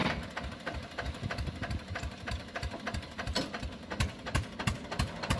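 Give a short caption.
Diesel engine of a 35-horsepower tractor working a homemade front loader, running with a steady, rapid beat.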